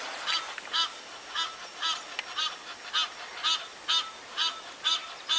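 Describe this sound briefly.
An animal calling over and over.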